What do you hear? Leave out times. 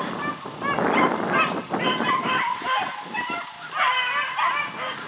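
A pack of beagles baying while running a rabbit's trail: many overlapping calls that rise and fall, going on without a break.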